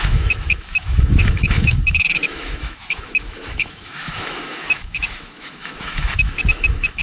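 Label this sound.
pinpointer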